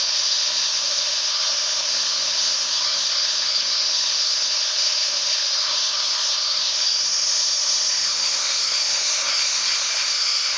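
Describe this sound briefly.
CNC router spindle running at high speed as it engraves a house-number plate: a loud, steady whine with cutting noise, several tones held throughout.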